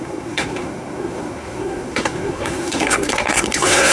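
Handling of a Blu-ray steelbook in a clear plastic protector case: a single light click, another about a second and a half later, then a run of soft plastic clicks and rustling near the end as the case is picked up and moved.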